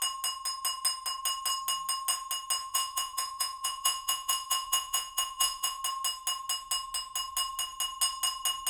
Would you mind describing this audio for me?
Sound effects > Other
Glass applause 16
A series of me recording multiple takes in a medium sized bedroom to fake a crowd. Clapping/talking and more original applause types, at different positions in the room. This glass applause series was done with different glasses and coffee spoons. With hindsight, I should have done some with water in them... Recorded with a Rode NT5 XY pair (next to the wall) and a Tascam FR-AV2. Kind of cringe by itself and unprocessed. But with multiple takes mixed it can fake a crowd. You will find most of the takes in the pack.
indoor, wine-glass, cling, NT5, stemware, single, Rode, FR-AV2, glass, person, individual, applause, clinging, solo-crowd, XY, Tascam